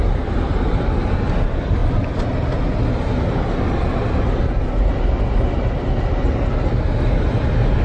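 Steady road noise heard from inside a moving car's cabin: a low, even rumble of engine and tyres.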